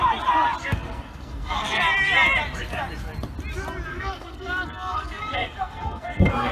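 Voices shouting and calling across a football pitch. About six seconds in comes one loud thud of a football being kicked.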